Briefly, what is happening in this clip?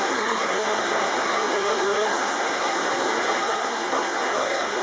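Steady rushing noise with a faint low hum underneath, from the turtle tank's water circulation: water jetting into the tank through its PVC inflow pipe.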